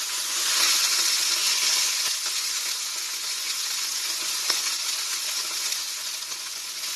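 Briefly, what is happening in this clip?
Sirloin steak searing in a hot oiled frying pan.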